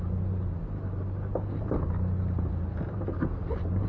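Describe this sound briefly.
Jeep Wrangler's engine running at low revs, its pitch stepping up and down as it crawls over a rocky trail, with scattered sharp knocks and clunks from rocks under the tyres and the suspension.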